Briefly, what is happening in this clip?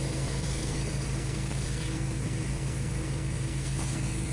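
Pressure washer running steadily while a surface cleaner's spinning spray bar cleans a concrete driveway: a constant low hum with an even hiss of water spray over it.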